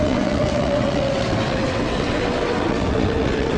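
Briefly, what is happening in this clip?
Jet engines of a Boeing 777 airliner passing low on landing approach: a loud, steady rushing roar with an engine whine that falls slowly in pitch as the aircraft goes by.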